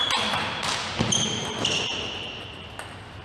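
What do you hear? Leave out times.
Table tennis rallies: the plastic ball clicking in quick alternation off the rubber of the bats and the table top, each hit ringing briefly. The hits come in several runs, with short quiet pauses between the rallies.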